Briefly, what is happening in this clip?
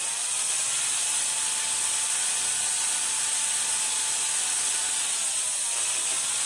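Jeweler's flex-shaft rotary tool whining as it polishes the shoulders of a ring to take out plier marks. Its motor pitch drops and climbs back several times as the speed is eased off and brought back up, over a steady hiss.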